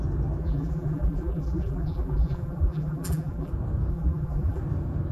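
Steady low background rumble, with a few faint, short high chirps over it, the clearest about three seconds in.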